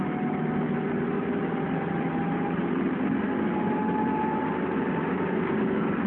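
Toyota pickup heard from inside the cab as it rolls along the road in neutral gear: a steady hum of engine and road noise, with a faint whine slowly rising in pitch.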